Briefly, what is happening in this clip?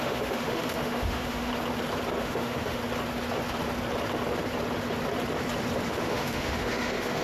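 Steady rain falling and pattering, with a faint steady hum underneath.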